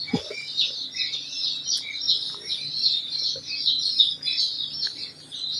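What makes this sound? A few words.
birds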